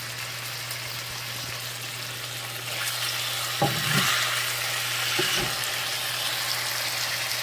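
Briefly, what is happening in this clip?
Bacon sizzling in a granite-coated nonstick frying pan under a cast-iron bacon press: a steady frying hiss, broken by a few brief knocks.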